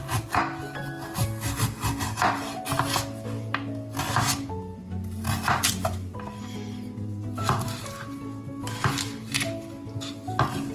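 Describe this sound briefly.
Chef's knife chopping a carrot on a wooden cutting board.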